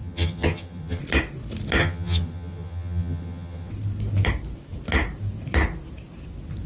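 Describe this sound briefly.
Metal knife cutting through baked eggplant parmigiana and clicking sharply against a glass baking dish, about eight separate clicks in loose groups.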